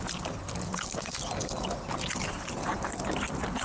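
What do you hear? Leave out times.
Close-up eating sounds: wet chewing and smacking with crisp bites, as raw shrimp in spicy dressing and fresh greens such as green onion are eaten.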